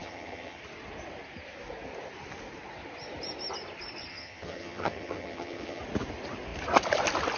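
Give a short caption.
Footsteps and rustling of people and dogs walking a dirt path through scrub, with scattered short clicks and faint bird chirps.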